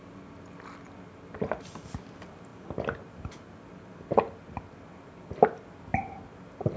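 A person gulping down a glass of drink: about six swallows, each a short separate gulp roughly a second apart.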